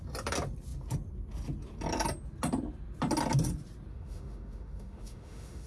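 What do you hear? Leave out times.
Handling noise of gloved hands gripping and working a copper water pipe and its press fittings overhead.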